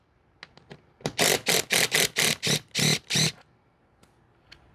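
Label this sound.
impact driver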